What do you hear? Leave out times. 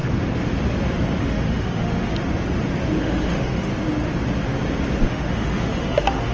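Steady background noise of a busy airport check-in hall.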